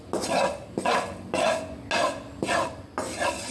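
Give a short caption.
Wooden spoon scraping and knocking against a non-stick wok as toasted sesame seeds are pushed out into a small steel bowl.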